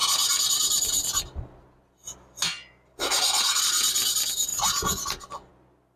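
Valve being hand-lapped against its seat in a Porsche 912E Type 4 cylinder head: the suction-cup lapping stick is spun back and forth between the palms, grinding the valve face on the seat through lapping compound in a rapid, gritty rasp. Two spells of rasping, the second longer, with a single sharp click between them.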